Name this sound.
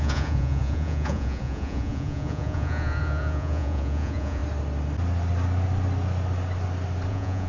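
vehicle engine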